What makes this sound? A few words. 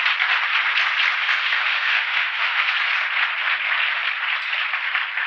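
applause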